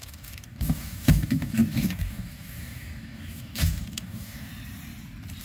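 Handling noise: a cluster of dull knocks and rustles about a second in, then a single sharper knock near four seconds.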